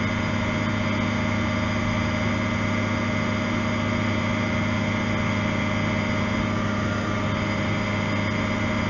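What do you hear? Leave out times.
Challenger 1 ultralight's engine and pusher propeller droning steadily in flight, heard from the open cockpit.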